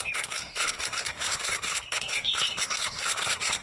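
A rapid, even run of light clicks, about seven or eight a second, like a typewriter, with a few short, high bird chirps over it.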